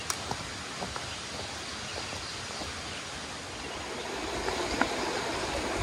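Steady rush of a rocky woodland stream, with a few faint taps scattered through it, growing somewhat louder over the last two seconds.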